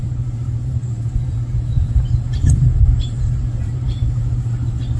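Steady low outdoor rumble, with a soft knock about three seconds in and a few faint short high chirps after it.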